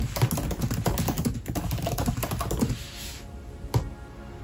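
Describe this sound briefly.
Fast typing on the built-in scissor-switch keyboard of a 13-inch M1 MacBook Pro.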